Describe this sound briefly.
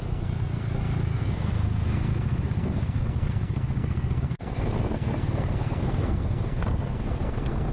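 Steady, loud vehicle engine and road noise, broken by three abrupt cuts.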